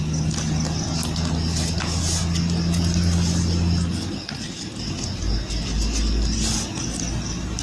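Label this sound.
motor hum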